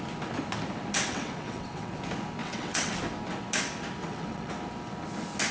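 Rotating car-display turntable turning: a steady mechanical hum with four sharp clicks spaced unevenly through the rotation.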